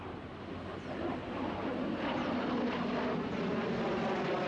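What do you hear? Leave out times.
Low pass of a Dassault Mirage 2000 fighter's single M53 turbofan jet engine.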